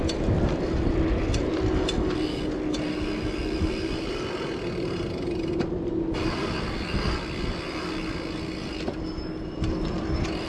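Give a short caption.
BMX bike rolling fast downhill on tarmac, with tyre roar and wind rushing over the camera microphone. A steady hum runs under the noise.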